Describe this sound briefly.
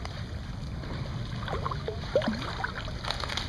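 Wind noise on the microphone and small waves lapping at a lakeshore.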